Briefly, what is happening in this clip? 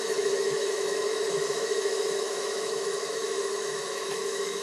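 USA Trains G-scale model freight train running across a steel trestle: a steady hum with a hissing rumble that slowly fades as the train draws away.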